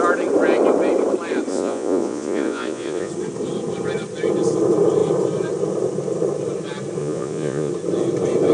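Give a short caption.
Small boat's motor running steadily as the boat moves along, with wind on the microphone.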